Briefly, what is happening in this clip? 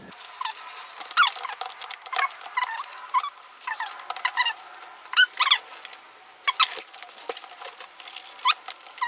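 Scope mounting rings squeaking and scraping against the airsoft rifle's top rail as the scope is slid back along it, with scattered small clicks.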